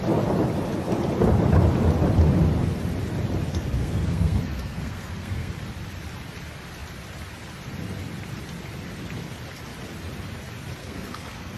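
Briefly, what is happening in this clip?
Heavy rain pouring steadily.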